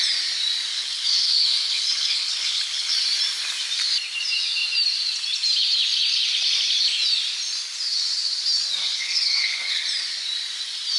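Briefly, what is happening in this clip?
Birdsong.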